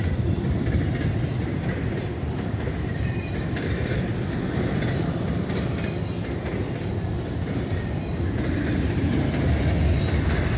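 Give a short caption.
A Union Pacific autorack freight train's cars rolling past close by: a steady loud rumble and clatter of steel wheels on the rails.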